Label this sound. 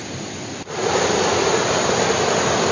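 water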